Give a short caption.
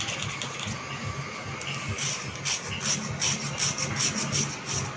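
A slate pencil being scraped with a small metal blade: a faint run of short scratching strokes.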